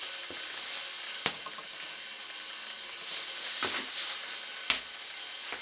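Hiss of a small room, with two sharp clicks, one about one and a half seconds in and one about four and a half seconds in, and soft rustling between them as someone moves about beside buckets of liquid glaze.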